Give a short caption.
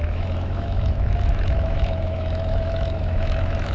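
Classic unlimited hydroplane's engine running under power.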